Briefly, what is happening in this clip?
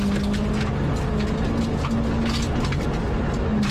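Rally car engine running hard.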